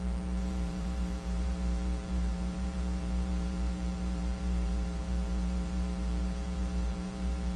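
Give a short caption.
Steady electrical mains hum, a low buzz with many overtones, over a faint hiss of static.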